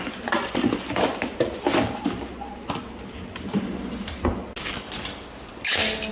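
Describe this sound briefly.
Cardboard boxes of cling film and baking paper knocking and sliding against each other as a hand rummages in a kitchen drawer, with small irregular clatters and rustles.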